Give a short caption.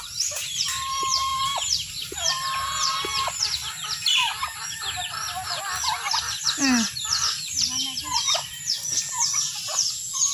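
Chickens clucking.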